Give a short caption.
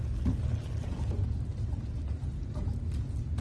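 A creamy tomato sauce sizzling faintly in a nonstick frying pan while plastic tongs stir it, with a few sharp clicks of the tongs against the pan over a low steady hum.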